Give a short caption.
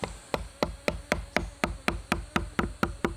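Hand tool striking wood.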